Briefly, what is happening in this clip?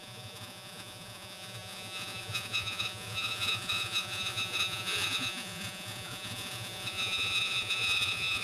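A power tool working wood: a steady whine that swells in three stretches.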